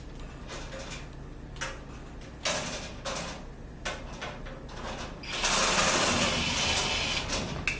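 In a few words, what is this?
cordless drill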